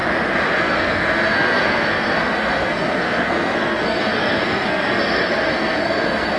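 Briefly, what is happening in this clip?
Boeing 747-100's Pratt & Whitney JT9D turbofan engines running, a steady rush with several high whining tones.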